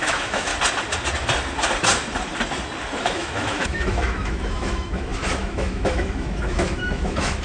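Moving passenger train: steel wheels clacking over the rail joints while the cars rattle and knock. From about three and a half seconds in, a heavier low rumble comes up through the steel gangway plates between two cars.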